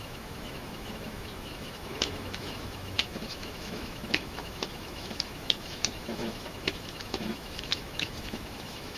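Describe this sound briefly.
A karambit knife clicking and tapping against the hand as it is flipped around the finger ring.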